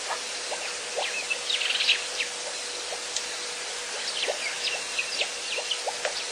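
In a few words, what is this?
bird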